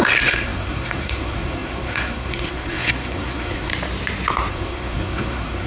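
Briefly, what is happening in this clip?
Plastic cushion makeup compact being handled and pulled apart: scattered sharp plastic clicks and taps.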